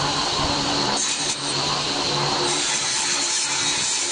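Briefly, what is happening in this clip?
A DeWalt cordless drill drilling rivet holes through aluminium sheet, its motor whining in three short runs with brief stops between them.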